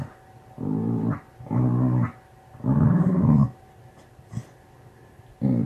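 Dogs play-growling as they wrestle: four short, low growls about a second apart, the third the longest and loudest, with a last one starting near the end.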